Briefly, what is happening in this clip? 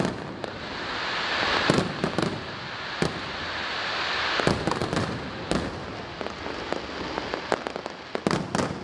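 Aerial fireworks show.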